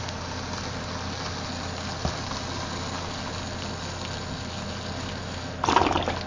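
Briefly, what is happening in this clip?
Water poured in a steady stream from a large plastic bottle into a plastic measuring jug of solution, topping it up to a litre.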